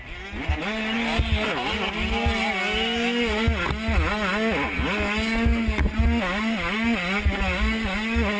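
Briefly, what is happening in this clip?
Honda CR125 two-stroke single-cylinder motocross engine, heard from on the bike, revving hard and dropping back again and again as the rider works the throttle and shifts.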